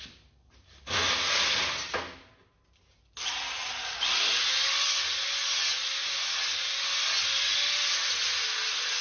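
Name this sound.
grinder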